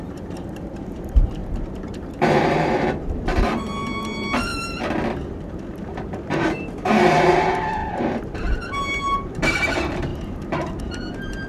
Innerstaden, Visby, Sweden - Harbor squeak
Squeaking metal constructions in Visby harbor. Flag masts are ticking on background.